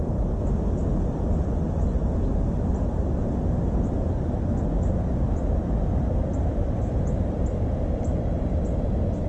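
Steady low rush of a shallow river running over riffles, with short, high chirps of small birds scattered through it, a few a second.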